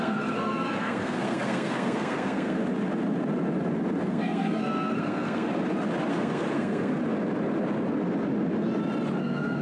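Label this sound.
roller coaster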